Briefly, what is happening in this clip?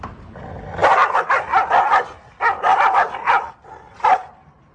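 Two dogs growling and barking at each other across a gate.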